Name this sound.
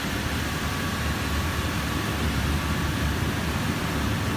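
car wash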